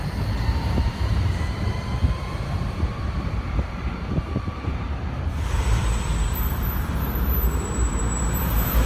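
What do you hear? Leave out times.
Electric street trams running past on their rails amid road traffic.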